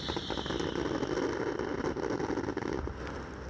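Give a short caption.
Aerial fireworks shells bursting in a finale.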